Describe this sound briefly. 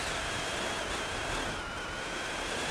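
Wind rushing over the microphone of a camera in flight, with a steady high whine that wavers slightly in pitch.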